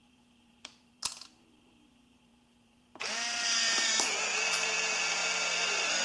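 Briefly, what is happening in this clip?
Fujifilm instax WIDE 300 instant camera.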